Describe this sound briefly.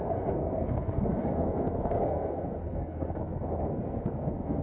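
Wind rushing over the microphone, with engine and road noise from a Honda CBF1000 motorcycle being ridden along an asphalt road.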